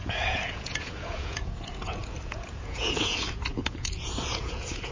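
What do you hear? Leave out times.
People eating spicy braised chicken with beef intestines: chewing, with scattered clicks of chopsticks and spoons against plates.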